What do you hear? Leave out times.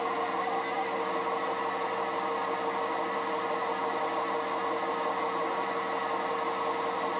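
Radio receiver's speaker giving a steady, unbroken hiss and hum with several constant tones, one stronger mid-pitched tone standing out: the sound of a strong received signal that holds the signal meter well past S9.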